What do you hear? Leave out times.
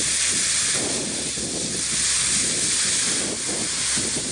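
Fire hose stream spraying onto a burning fuel spill: a steady rush of spray over a low, steady engine hum, with wind buffeting the microphone.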